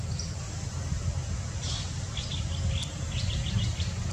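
Small birds chirping in short high calls, a few early and a quick run of several in the middle, over a steady low outdoor rumble. A dull thump near the end.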